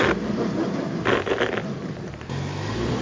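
Ford Bronco Base engine revving under load as its front tyre works onto plastic MaxTrax traction boards, getting louder, with a few sharp clacks along the way. The boards give more traction but not enough to pull the high-centred Bronco free.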